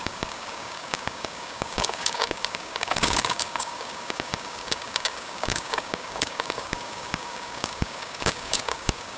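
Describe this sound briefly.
Plastic model-kit parts being snipped from their runners with side-cutting nippers and handled, making sharp irregular clicks and snaps, with a few short bursts of denser clicking.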